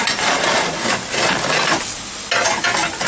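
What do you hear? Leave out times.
Steel rake and poker working ash and clinker out of a narrow-gauge steam locomotive's ash pan: rough scraping through cinders and irregular sharp metallic clinks and knocks of the rod against the ash-pan door and frame.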